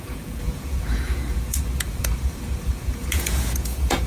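A few faint, sharp, isolated clicks from fingers handling the steel case of an opened Seiko 6105 diver's watch, over a low room hum.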